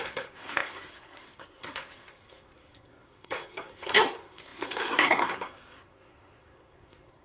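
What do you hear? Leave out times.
Wooden sticks, metal rods and a plastic pipe knocking, rattling and scraping in a plastic crate, in several bursts of clatter with quiet gaps between.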